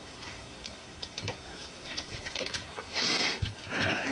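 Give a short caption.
A red fox taking food from a hand and eating: scattered small clicks and ticks of chewing and handling. There are a few short rustling noises.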